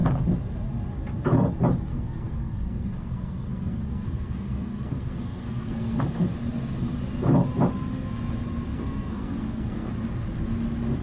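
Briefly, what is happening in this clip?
Siemens Avenio low-floor tram running on track: a steady low rumble, an electric drive whine that slides up and down in pitch, and irregular knocks as the wheels run over rail joints and switches.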